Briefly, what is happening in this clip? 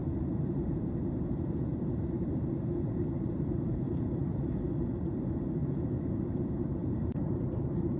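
Steady, deep cabin noise of a Boeing 737 MAX 8 in the climb after takeoff: its CFM LEAP-1B turbofan engines and the airflow over the fuselage, heard from a window seat.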